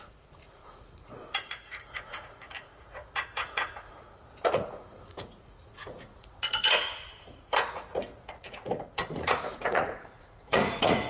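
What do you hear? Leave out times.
A tracked slope mower's drive sprocket being fitted onto its hub by hand, its bolts and nuts set in place: irregular clinks, clicks and knocks of parts and hardware, with a few louder knocks.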